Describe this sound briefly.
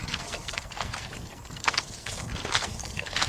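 Water slapping and splashing against the hull of an 11-foot Snark sailboat under way, in frequent irregular slaps, over a steady low rumble of wind on the microphone.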